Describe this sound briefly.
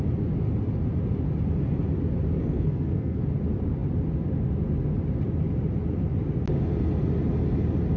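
Steady cabin noise of an Airbus A321-200 in flight, heard from a seat in the cabin: an even low rush of engines and airflow.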